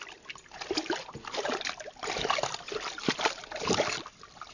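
Water splashing and sloshing in an ice-fishing hole as a small lake trout thrashes at the surface and is grabbed and lifted out by hand. The splashes come in irregular bursts.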